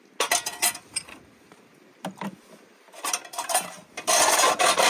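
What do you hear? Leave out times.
Dishes washed by hand in a stone basin under an outdoor tap.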